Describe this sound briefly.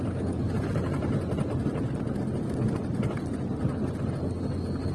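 Cab interior sound of a laden UD Quester GWE-330 diesel trailer truck driving at steady speed on the highway: steady engine drone and tyre and road noise, with a few brief knocks over the road.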